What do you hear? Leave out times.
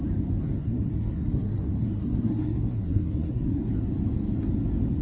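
Cabin noise of an Airbus A320-214 on final approach, heard from a window seat by the CFM56-5B engine: a steady, loud, deep rumble of airflow and engines with a faint steady hum above it.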